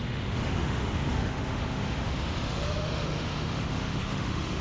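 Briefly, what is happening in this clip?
Boeing Stearman biplane's radial engine and propeller running with loud wind rush, heard from the open cockpit during aerobatic maneuvers. The sound is a steady low drone under rushing air.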